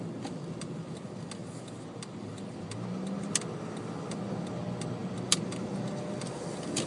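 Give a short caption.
Car engine idling steadily, with faint regular ticking, heard from inside the cabin.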